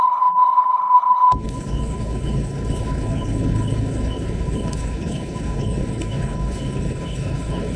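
A steady 1 kHz test-tone beep over a colour-bar screen, loud and held for about a second and a half before it cuts off sharply. It gives way to outdoor night ambience: a low rumbling noise with faint, regular high chirps about two or three a second.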